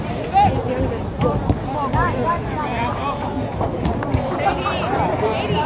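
Voices calling and shouting across a soccer field during play, several at once with none clearly worded, and two sharp knocks about a half and one and a half seconds in.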